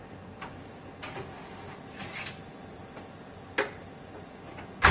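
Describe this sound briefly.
Steel oven door opened and a metal baking tray of biscotti handled: a run of sharp clicks and clacks.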